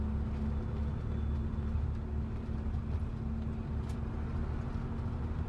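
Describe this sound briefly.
Motorhome engine and road noise heard from inside the cab while climbing a long uphill road: a steady low drone with an even hum, and a couple of faint clicks.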